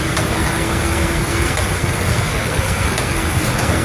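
Night ambience as a rainstorm eases off: a steady soft hiss with faint drips about every second and a half. A faint low hum comes in during the first half and again near the end.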